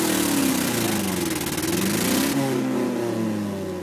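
Ford Escort engine running loud with its exhaust cutout open: the revs fall away, dip and climb once about one and a half seconds in, then settle to a lower steady note. A loud rushing noise over the engine cuts off suddenly about two seconds in.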